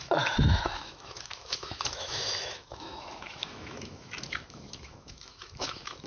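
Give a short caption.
Close-miked eating: crunching and chewing of saucy fried chicken, with irregular crackles and soft tearing as gloved hands pull the meat apart. A few short low vocal sounds falling in pitch break in now and then.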